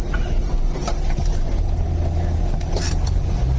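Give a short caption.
Car running at low speed, heard from inside the cabin as it rolls slowly over a rough unpaved yard: a steady low rumble, with a few light knocks.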